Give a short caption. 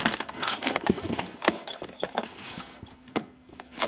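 Handling noise from an aluminium makeup case being carried and opened: a run of sharp clicks and knocks from its metal latches, lid and trays, with rustling as the makeup and a pouch of brushes inside are rummaged through.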